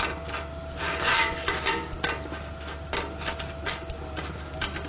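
A spatula scraping and clacking on a flat-top griddle as slices of baguette are flipped, in several irregular strokes over a steady hum.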